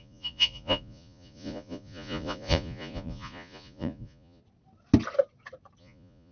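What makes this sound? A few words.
sink water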